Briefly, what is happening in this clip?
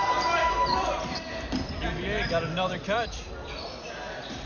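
Voices and shouts of players echoing in a large gymnasium, with occasional sharp thuds of dodgeballs striking the hardwood floor.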